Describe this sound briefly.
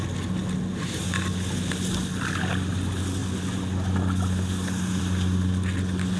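Steady low engine drone, a motor running at an even speed, with a few faint short clicks and rustles over it.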